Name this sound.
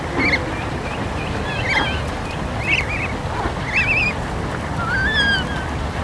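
black swan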